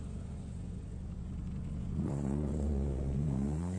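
Nissan SR20DET turbocharged four-cylinder in a BMW E30 idling steadily, then revved up and let fall back about three times from a little over two seconds in.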